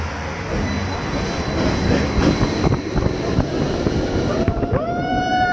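Roller coaster train running along its track, with a loud steady rumble and rattle of wheels on the rails. Near the end a rider lets out a long, high scream that holds and then falls away.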